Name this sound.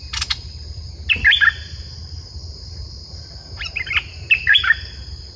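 bulbul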